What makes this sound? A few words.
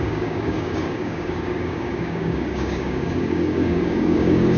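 rumble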